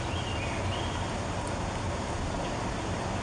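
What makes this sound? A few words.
songbird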